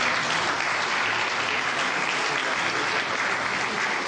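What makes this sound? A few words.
applause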